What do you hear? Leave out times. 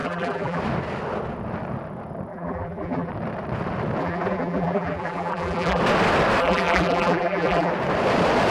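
Wind rushing and buffeting over an action camera's microphone on a selfie pole in paraglider flight, rising and falling in gusts.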